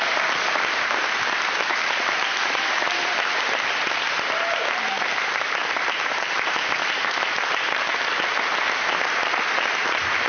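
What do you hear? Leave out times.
Congregation applauding.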